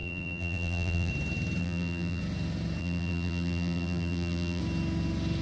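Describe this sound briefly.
Engine of a heavy-haulage multi-axle transporter running as it moves slowly under load, its revs rising and falling several times.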